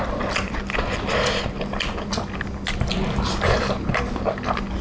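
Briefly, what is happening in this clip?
Close-up eating sounds of two people biting and chewing pieces of pork curry with rice eaten by hand, with scattered short wet clicks and smacks.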